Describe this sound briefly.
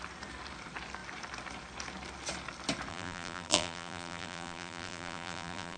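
Food cooking on a gas stove, a steady sizzle and bubble from a pot of vegetables and a frying pan, broken by about seven sharp clinks of a metal spoon and lid against the stainless steel pot as it is stirred.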